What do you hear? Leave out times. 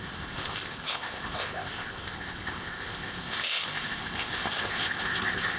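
Vehicle engine idling steadily with a low hum.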